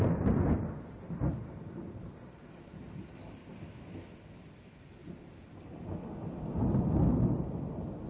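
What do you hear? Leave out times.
Thunder over steady rain.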